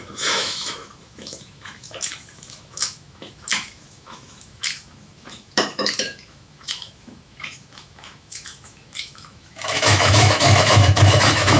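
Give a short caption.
Peeled raw potato being grated on a metal box grater.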